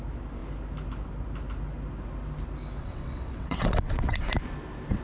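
Small FPV drone (GEPRC Cinelog 35) with its motors and propellers spinning up near the floor: a brief high motor whine about two and a half seconds in, then loud rushing bursts of prop noise from about three and a half seconds in and again just before the end, over a low steady hum.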